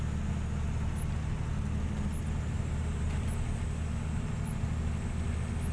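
Truck engine running steadily under way, heard from inside the cab as a low even hum, with tyre and rain noise on a wet road.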